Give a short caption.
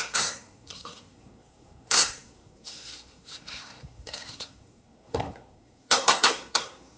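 Steel spoons clinking and tapping against a plastic mixing bowl and a plate as spoonfuls of flour and salt are tipped in and the spoons set down: scattered sharp clinks at irregular intervals.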